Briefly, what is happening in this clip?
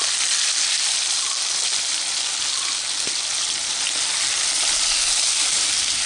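Marinated pearl spot fish shallow-frying in hot oil in a pan: a steady sizzle.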